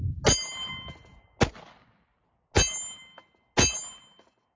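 9mm SIG P320 pistol shots into a paper target with an AR500 steel plate behind it, about a second apart. Three of the four hits ring the steel with a clang. The second is a bare shot with no ring: a hit outside the A and C zones that missed the steel. Another ringing hit comes at the very end.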